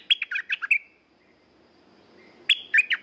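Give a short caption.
Caged merbah lekir bulbul (Thai dok taeng) singing as a lure bird.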